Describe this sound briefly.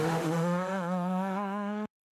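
Rally car engine running hard at high revs as the car comes through a bend.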